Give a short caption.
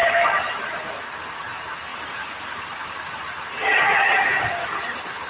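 A man breathing deeply in a slow rhythm.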